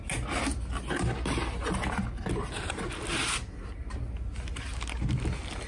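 Cardboard box being opened by hand: the tuck flap pulled free and the flaps folded back, with cardboard scraping and rubbing and a few sharp clicks, and a longer scraping rustle about three seconds in.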